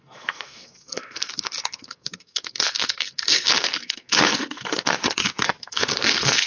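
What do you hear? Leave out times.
Foil trading-card packs (Donruss Optic football) being handled and crinkled.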